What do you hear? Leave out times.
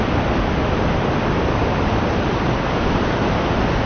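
Shallow river rushing in whitewater rapids over flat rock slabs: a loud, steady rush of water.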